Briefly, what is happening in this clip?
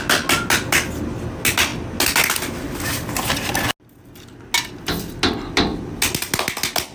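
Fidget toys being handled.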